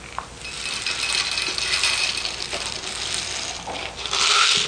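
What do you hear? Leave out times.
Small metal pepper-grinder mechanism parts being handled on a wooden workbench.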